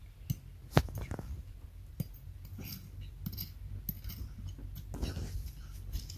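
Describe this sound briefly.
A spoon digging and scraping in gravelly dirt: faint, scattered clicks and scrapes.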